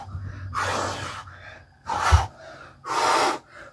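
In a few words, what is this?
breathing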